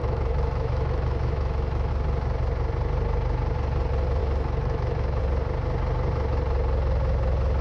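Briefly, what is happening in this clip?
Tractor's diesel engine running steadily, heard close up from its bonnet.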